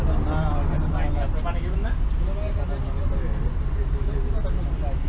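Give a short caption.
Indistinct voices talking over a steady low rumble.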